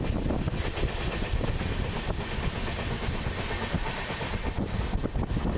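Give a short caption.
Passenger train running along the track: a steady, loud rumble of the coach's wheels on the rails.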